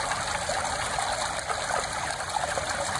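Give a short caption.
Small shallow stream of water flowing steadily along a narrow dirt channel, splashing over small ripples and stones.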